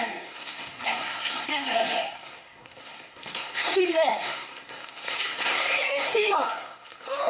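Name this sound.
children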